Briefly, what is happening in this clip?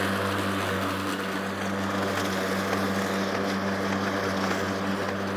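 Stiga Twinclip 950 SQ AE cordless lawnmower's brushless motor and twin-layer blade running steadily while mulching grass: a constant-pitch hum with a hiss above it.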